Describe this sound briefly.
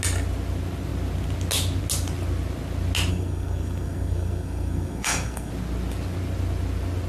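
Gold metal screw cap being twisted off a 1960s miniature bottle of White Horse blended Scotch: a string of separate sharp clicks and crackles as the old cap and seal give way.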